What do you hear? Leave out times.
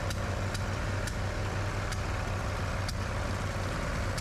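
John Deere riding mower's small air-cooled engine running steadily at a constant speed, with light sharp ticks at uneven intervals.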